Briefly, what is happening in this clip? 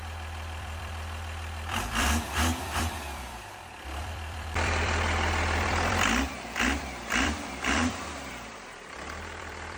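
Freshly built compound-turbocharged 12-valve Cummins inline-six diesel running just after a restart.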